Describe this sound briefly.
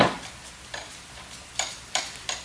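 Sharp metal knocks and clinks as a pallet jack hydraulic pump unit is flipped over by hand and set down on a metal work cart.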